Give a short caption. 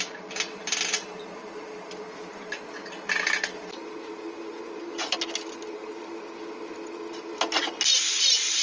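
Scattered light metallic clinks and taps as stainless-steel stove door parts and latches are handled, over a faint steady hum.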